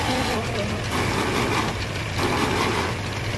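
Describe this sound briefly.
Motor-driven buffing wheel running steadily with a constant low hum, its spinning disc rubbing against a turned wooden mortar as it is polished.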